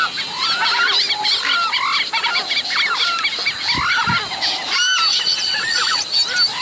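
A chorus of many birds calling over one another in short rising-and-falling notes, with one louder call about five seconds in.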